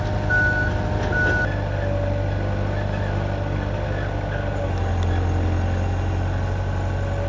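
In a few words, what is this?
forklift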